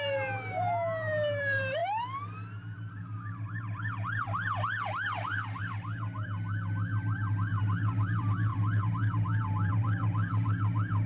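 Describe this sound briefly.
Police sirens.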